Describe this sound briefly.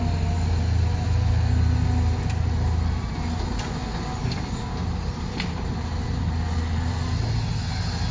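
Caterpillar crawler excavator's diesel engine running under load, with a hydraulic whine that rises and falls a little as the boom and bucket dig soil and swing it into a dump truck. A few sharp knocks of the bucket and stones are heard along the way.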